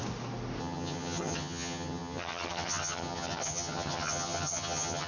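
Spatula folding chunks of dark chocolate into stiff cookie dough in a stainless steel mixing bowl. A single click comes about a second in, then from about halfway a run of quick scraping clicks and taps against the metal bowl, over a steady low hum.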